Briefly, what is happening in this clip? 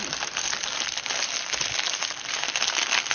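Clear plastic wrapping of a diamond painting kit crinkling continuously as hands handle and fold it.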